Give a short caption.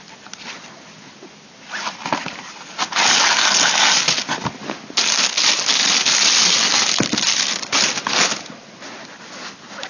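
Unboxing a charging cable.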